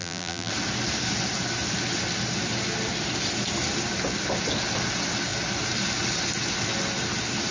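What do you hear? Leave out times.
Flour-dusted shrimp sizzling steadily in butter and oil in a frying pan over high heat.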